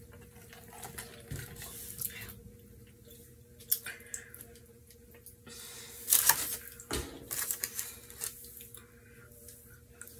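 Close-miked eating sounds: sipping through a straw, then rustles and clicks from handling food and a ranch dip cup, loudest in a cluster about five and a half to seven and a half seconds in, and a bite of a fry dipped in ranch near the end. A faint steady hum runs underneath.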